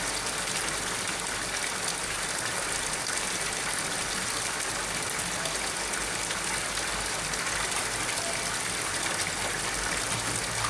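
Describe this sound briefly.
Steady splashing and hiss of water falling onto a pond's surface.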